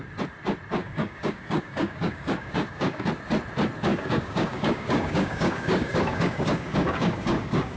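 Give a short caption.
LMS Ivatt 2MT 2-6-2 tank engine passing under steam.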